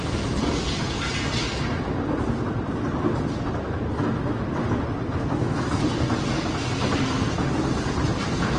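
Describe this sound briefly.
A rail vehicle running along its track.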